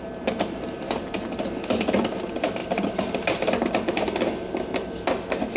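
Screwdriver fastening the plastic side cover of a Kipor IG2600 inverter generator: a run of small, irregular clicks and taps.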